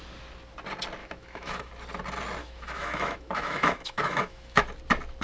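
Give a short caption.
Metal spoon scraping and scooping thick, powdery freezer frost: a run of rough, crunchy rasping strokes.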